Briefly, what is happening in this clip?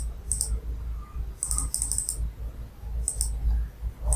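Computer mouse button clicking, about ten light, sharp clicks.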